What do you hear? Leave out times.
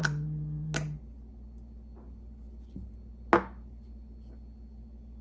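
A person humming a slow, wordless tune in long held low notes that step and slide between pitches.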